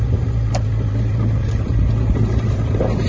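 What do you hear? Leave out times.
Kubota mini excavator's diesel engine running steadily while digging.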